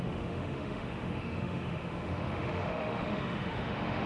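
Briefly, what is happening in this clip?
Jet airliner engines running.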